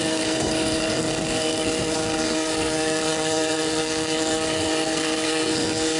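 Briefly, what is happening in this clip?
Helipse HE 300 unmanned helicopter in flight, its 121.6 cc two-stroke engine and rotors running at a steady, even pitch.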